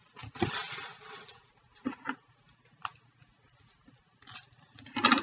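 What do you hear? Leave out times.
Hockey trading cards and a foil card pack being handled at a desk: cards sliding and shuffling against each other, with irregular bursts of rustling and small clicks as the pack wrapper is worked open.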